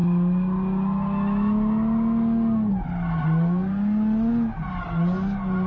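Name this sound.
car engine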